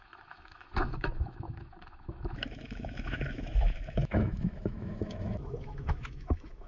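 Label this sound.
underwater water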